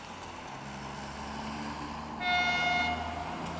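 A short, high-pitched horn blast of just under a second about halfway through, over a steady low drone of diesel engines: the 2M62U diesel locomotive sounding its horn as it pulls a freight train out of the station.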